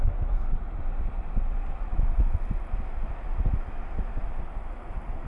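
Wind rushing and buffeting against the microphone of a moving vehicle, with the vehicle's road noise underneath: a steady rush broken by irregular low thumps.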